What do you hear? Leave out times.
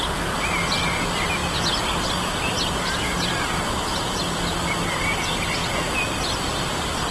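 Outdoor town ambience: a steady wash of background noise with many short, high bird chirps and a few warbling calls scattered throughout, and a low distant hum that comes and goes.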